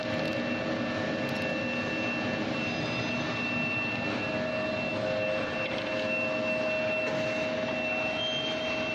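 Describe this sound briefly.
Screw oil expeller running under load while pressing sunflower seeds: a steady machine drone with several steady whining tones.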